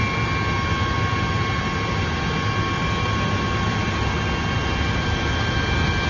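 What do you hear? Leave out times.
Helicopter turbine and rotor noise heard from inside the cabin.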